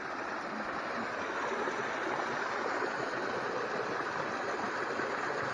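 Small waterfall pouring over rock into a pool: a steady splashing rush of water, growing a little louder over the first couple of seconds.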